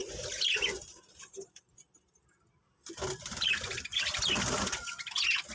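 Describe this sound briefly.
Budgerigars chirping in short, scattered calls, with a few sharp clicks and rustling in between.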